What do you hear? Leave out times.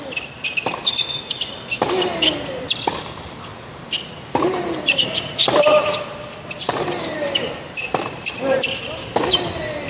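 A tennis rally on a hard court.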